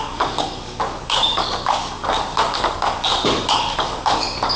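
Table tennis rally: celluloid balls clicking sharply off bats and table, several knocks a second in a quick, uneven pattern.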